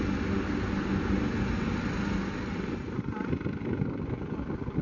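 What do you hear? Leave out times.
Helicopter running on the ground with its rotors turning.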